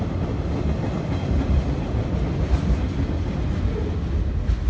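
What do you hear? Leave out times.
Freight train cars of a manifest train rolling past: steady rolling noise of steel wheels on rail, with occasional clicks as wheels cross rail joints. The passing cars are covered hoppers and flatcars.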